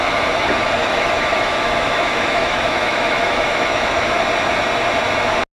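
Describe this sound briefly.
Electric heat gun (a Wagner) running steadily, its fan blowing hot air onto a snowmobile clutch spider to soften the green Loctite on its threads.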